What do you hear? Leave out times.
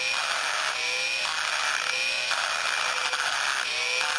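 A few light clicks.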